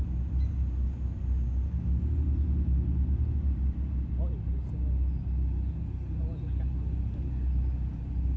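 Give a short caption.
Car engines running at low revs in slow street traffic: a loud, deep, steady rumble that rises and falls a little now and then.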